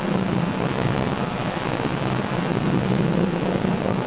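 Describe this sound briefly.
Rushing stream water mixed with small step-through motorcycle engines running and revving as the bikes ford the shallow river, with the engine hum swelling and fading.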